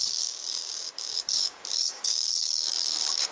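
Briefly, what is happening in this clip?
Male two-spotted cicada (Auritibicen bihamatus) singing with its tymbals: a loud, high, buzzing drone in long unbroken phrases.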